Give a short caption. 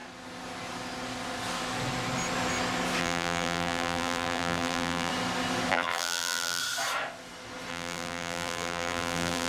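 CNC vertical machining center running under power, with the steady hum and whine of its motors and a haze of hiss. Tones switch on and off as the two-axis tilting rotary table turns and tilts.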